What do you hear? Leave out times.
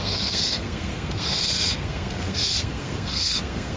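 Fly line being stripped in by hand through the rod guides in short, even pulls.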